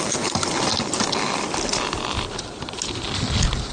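Handling noise close to the microphone: a few sharp clicks and rustles, most of them in the first second, with a click and a low thump about three and a half seconds in.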